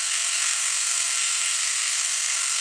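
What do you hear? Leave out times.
Multi-needle embroidery machine running steadily as it stitches an inside quilting pattern, an even mechanical buzz from the needle drive with the hoop shifting under the needles.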